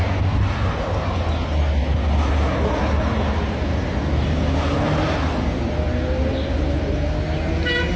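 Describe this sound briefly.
City street traffic noise: vehicles running past over a steady low rumble, with some pitch sliding up and down as they pass.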